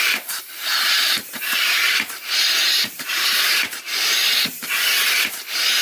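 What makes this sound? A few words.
air pump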